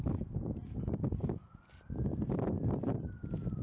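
A faint wailing siren, its pitch slowly rising and then falling, under loud rumbling wind noise on the microphone.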